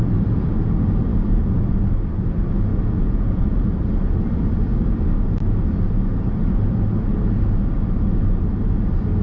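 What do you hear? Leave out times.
Steady road and tyre rumble inside the cabin of a Nissan X-Trail Hybrid while it drives at an even pace.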